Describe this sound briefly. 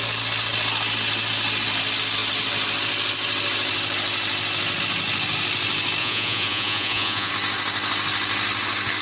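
Toyota Avanza four-cylinder petrol engine idling steadily with a new spark plug and ignition coil fitted, which the mechanic takes as the misfire being cured.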